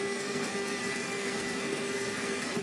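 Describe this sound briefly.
A cricket bowling machine's spinning wheels whir steadily with a constant hum.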